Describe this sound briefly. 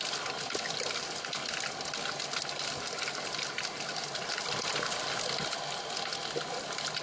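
Underwater reef ambience picked up by a submerged camera: a steady watery hiss with dense, irregular crackling clicks throughout.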